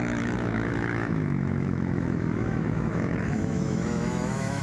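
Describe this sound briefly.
Several dirt bike engines revving hard and dropping back, their pitch climbing and falling again and again with the throttle and gear changes.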